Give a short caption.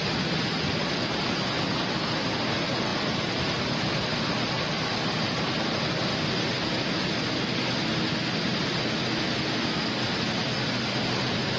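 Steel mill machinery running: a loud, steady, even hiss with faint low hums that come and go.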